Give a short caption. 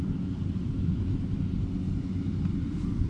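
An engine running steadily: a low, even hum that holds one pitch throughout.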